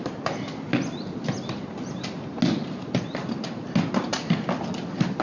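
Soccer ball being kicked, juggled and bouncing on an asphalt street: separate sharp taps, the loudest about two and a half seconds in, coming quicker near the end.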